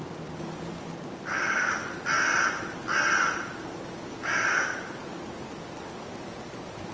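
A crow cawing four times: three caws in quick succession, then a fourth after a short pause.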